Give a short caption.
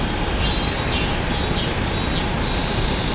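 Robust cicadas (minmin-zemi) singing.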